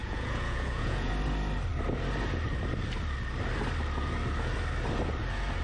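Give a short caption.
Wind buffeting the microphone over the steady low running of a BMW F700GS motorcycle's parallel-twin engine at low speed.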